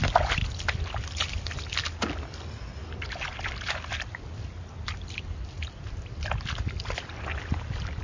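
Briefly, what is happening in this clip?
Wet mud squelching and shallow water sloshing as bare feet wade through a waterlogged field and hands dig into a muddy hole, in many short, irregular wet clicks and splashes.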